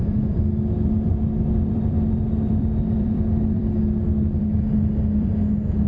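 Cabin noise inside an Embraer ERJ-145 regional jet on final approach with flaps extended: the steady rumble of its rear-mounted Rolls-Royce AE 3007 turbofans and rushing air, with a steady droning hum. A second, higher tone joins about half a second in and fades a few seconds later.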